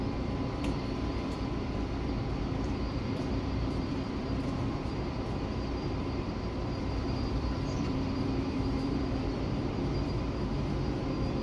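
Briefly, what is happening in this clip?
Steady jet-turbine whine over a low rumble, holding several constant tones throughout.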